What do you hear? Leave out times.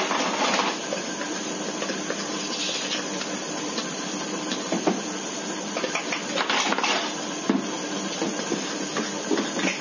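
A metal spoon and batter scoop scraping and clinking against a stainless steel pot as cake batter is stirred and scooped, in scattered short strokes. Under them runs a steady hiss.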